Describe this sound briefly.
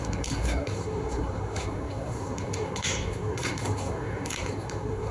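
Hot glue gun and hands working at a table.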